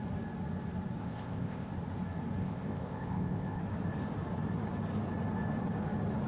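Motor vehicle engine running on a nearby road, a steady low rumble that grows slightly louder toward the end, with a faint thin steady whine above it.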